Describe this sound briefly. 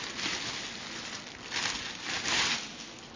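Clear plastic packaging bag crinkling as it is pulled open and worked off a backpack.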